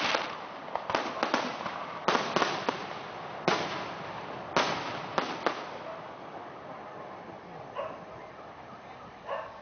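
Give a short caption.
Aerial fireworks show.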